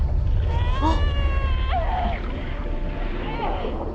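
A television soundtrack: a steady low rumbling drone with a creature's high, wavering cry about a second in, lasting about a second, then a couple of shorter cries.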